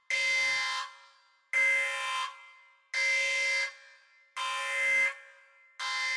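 Alarm horn sounding in repeated blasts, five in all, each about three-quarters of a second long and about a second and a half apart.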